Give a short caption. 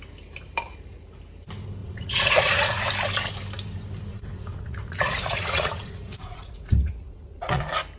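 A thick tomato mixture is scraped with a spoon out of a bowl into a steel pot.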